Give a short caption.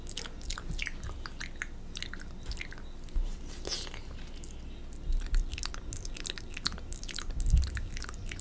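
Close-miked wet mouth sounds from ASMR spit painting: dense clicky lip smacks and licking as saliva-wet fingers are reached toward the camera.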